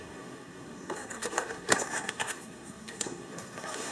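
Light clicks and taps from handling a plastic auto-darkening welding helmet as it is picked up and turned over, in a scattered run from about a second in.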